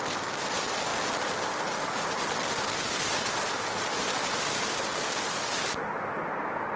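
Steady background hiss with no speech. About six seconds in there is a single click, after which the hiss loses its higher part and sounds duller.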